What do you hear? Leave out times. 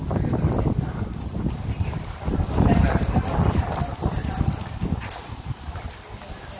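A horse's hooves clip-clopping on a paved street, with voices of people nearby.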